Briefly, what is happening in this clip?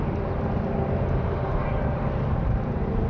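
A steady engine drone holding one pitch.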